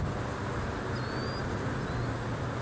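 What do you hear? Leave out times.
Federal Signal 2001-SRN mechanical siren winding down after its test.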